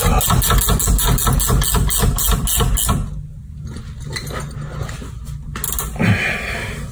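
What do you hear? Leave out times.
Ratchet wrench clicking in quick, even runs of strokes as a bolt on the golf cart's front end is turned.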